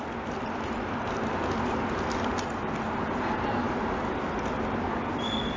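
Montreal metro MR-73 rubber-tyred train pulling out of the station, its running noise building gradually as it gathers speed. A brief high tone sounds near the end.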